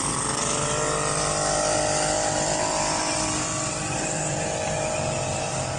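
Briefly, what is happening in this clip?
80cc two-stroke motorized-bicycle kit engine revving up as the bike pulls away.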